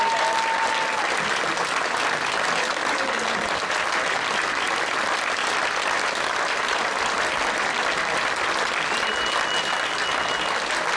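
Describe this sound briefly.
Concert audience applauding steadily.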